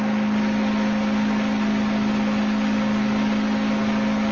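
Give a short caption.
Airboat engine and propeller running steadily under way.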